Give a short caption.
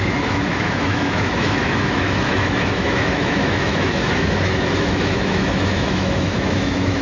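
Indian Railways passenger train's red-and-grey LHB coaches rolling slowly alongside the platform, a steady rumble and clatter of wheels over the rails.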